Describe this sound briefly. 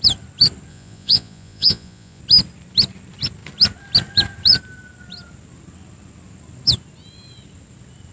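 Birds calling.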